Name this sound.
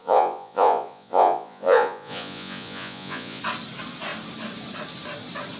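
dog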